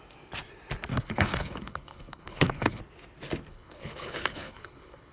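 Small cardboard box being handled and picked at while being opened: a run of sharp clicks, taps and knocks, the loudest a pair about two and a half seconds in.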